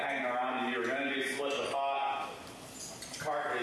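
Speech only: a man talking into a microphone, with a brief pause about two and a half seconds in.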